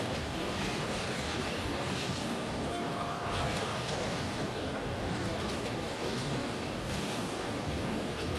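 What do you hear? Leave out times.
Freight train of autorack cars rolling past close by: steady noise of steel wheels running on the rails.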